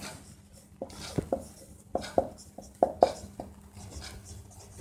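Marker pen writing a word on a whiteboard: a quick run of about ten short, faint strokes and taps.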